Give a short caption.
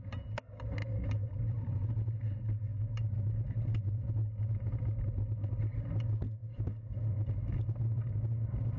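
Bicycle ride over wet city streets heard through a handlebar-mounted camera: a heavy, steady low rumble of road vibration and wind, with scattered knocks from bumps.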